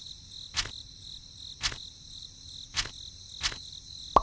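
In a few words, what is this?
rooster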